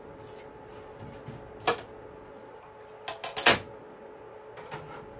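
A 3D print popping loose from a flexible steel build sheet as the sheet is flexed: one sharp crack about two seconds in, then a quick run of louder cracks and clicks a second and a half later, and a faint click near the end.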